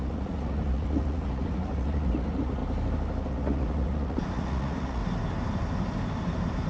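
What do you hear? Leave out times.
Boat engine running steadily.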